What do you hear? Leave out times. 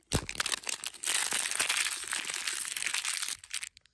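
A printed paper wrap being torn and crumpled off a clear plastic surprise-egg capsule.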